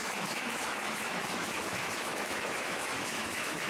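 Audience applauding steadily, dying down at the very end.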